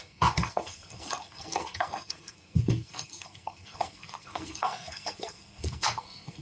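Hands kneading and squishing grated raw potato dough and flour in a plastic tub: irregular soft squelching and scraping, with a few dull thumps.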